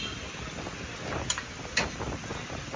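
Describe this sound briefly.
Street traffic noise, a steady low rumble of passing vehicles, with scattered sharp clinks of steel ladles and spoons against steel serving bowls.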